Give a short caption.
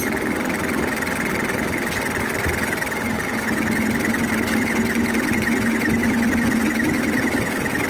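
Metal lathe running with its four-jaw chuck spinning, a steady low hum under a higher whine.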